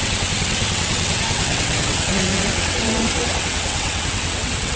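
A portable engine (máy cơ động) running at a steady speed, with a constant hiss over its drone.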